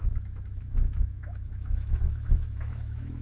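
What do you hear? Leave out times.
A car's engine running and its drive noise heard from inside the cabin while driving slowly, a steady low drone that shifts pitch a little as it changes speed.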